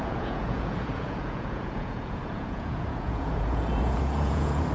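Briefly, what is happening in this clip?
Steady road traffic noise.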